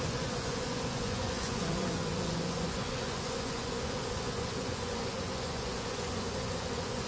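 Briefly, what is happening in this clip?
Steady buzzing of a large number of honeybees in flight, swarming over and feeding on leftover crushed honeycomb and spilled honey after honey pressing.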